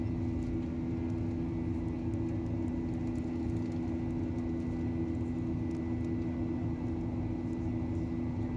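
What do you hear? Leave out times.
Jet airliner cabin noise during the climb after take-off: a steady low engine drone with a deep hum and a faint high whine over the rush of air.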